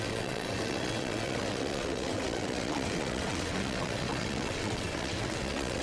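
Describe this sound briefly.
Diesel freight train passing close by.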